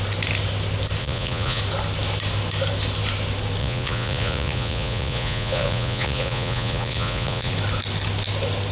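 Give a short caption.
Himalayan Persian cat eating dry kibble from a bowl: irregular crisp crunching clicks of chewing and of kibble knocking against the bowl, over a steady low hum.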